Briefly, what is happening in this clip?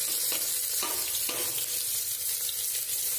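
Sliced onions sizzling in hot oil, just tipped into the pot, a dense steady hiss of frying.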